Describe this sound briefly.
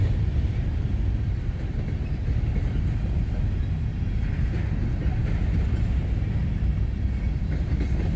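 Covered hopper cars of a grain train rolling past: a steady rumble of steel wheels on rail, with scattered clicks as the wheels cross rail joints.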